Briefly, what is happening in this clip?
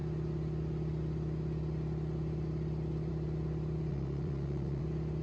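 North American Harvard's Pratt & Whitney R-1340 Wasp radial engine and propeller droning steadily in flight, heard from inside the cockpit.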